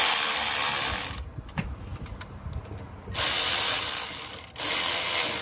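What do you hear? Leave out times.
Cordless electric ratchet running in three short bursts, driving the screw of a worm-drive hose clamp to tighten the air intake tube onto a throttle body.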